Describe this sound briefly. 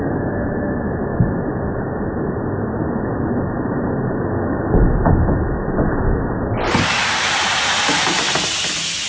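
Inflatable liferaft filling from its compressed-gas cylinder, the rush of gas slowed down into a deep, steady rumble with a faint whistle that drifts up in pitch and fades.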